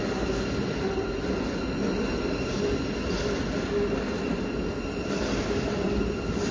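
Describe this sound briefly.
SBB double-deck electric train running through a covered station.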